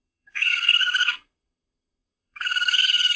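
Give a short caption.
A weasel giving a series of about a dozen short, high calls at irregular gaps, each with a rapid trill.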